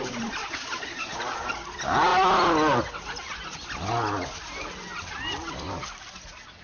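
A series of animal cries, each rising then falling in pitch, with the loudest and longest one about two and a half seconds in.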